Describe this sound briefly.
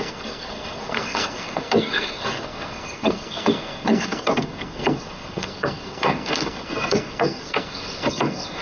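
Irregular knocks and clanks of a Land Rover Series 3 door and its hinges being worked loose by hand.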